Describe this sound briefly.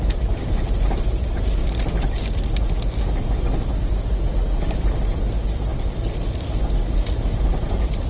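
Steady low rumble of a vehicle driving slowly over a rough, snowy dirt road, heard from inside the cab: engine and tyre noise, with occasional light ticks.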